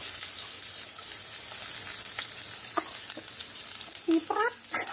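Sliced shallots and garlic sizzling and crackling in very hot cooking oil in a wok, spattering because the gas flame is turned up too high. A voice briefly exclaims about four seconds in.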